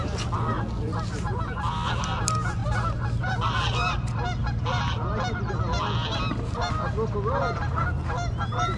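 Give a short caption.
A flock of geese honking: many overlapping calls, steady throughout, over a constant low hum.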